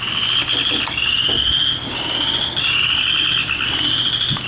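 Steady high-pitched animal trilling in repeated pulsing phrases about a second long, with a few light clicks as the lock cylinder is handled.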